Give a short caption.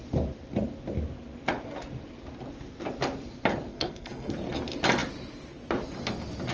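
Brass-finish doorknob being turned and jiggled by hand.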